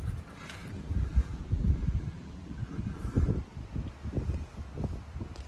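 Wind buffeting the microphone: an irregular low rumble that swells and dips throughout.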